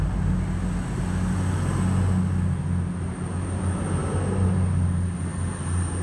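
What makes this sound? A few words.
diesel train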